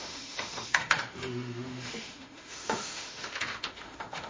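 Scattered clicks of keys and buttons pressed on a computer keyboard and control desk, with a brief low steady hum about one and a half seconds in.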